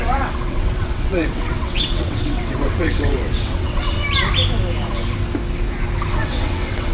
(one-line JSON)
{"title": "HutoushanPark - Child", "date": "2013-09-11 09:32:00", "description": "The elderly and children's play area in the park, Sony PCM D50 + Soundman OKM II", "latitude": "25.00", "longitude": "121.33", "altitude": "122", "timezone": "Asia/Taipei"}